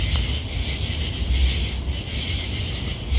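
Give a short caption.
Greater anglewing katydid clicking.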